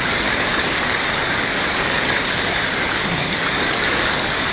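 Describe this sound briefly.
Steady wind noise on the microphone of a moving bicycle, mixed with the rolling noise of its tyres on a gravel track.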